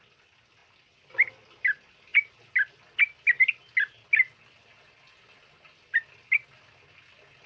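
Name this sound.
bulbul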